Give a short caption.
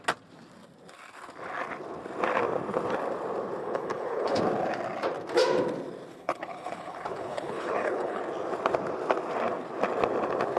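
Skateboard wheels rolling on concrete and rough asphalt, with several sharp clacks of boards being popped and landed.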